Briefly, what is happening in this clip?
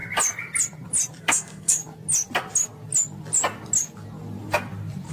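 Squirrel lure call.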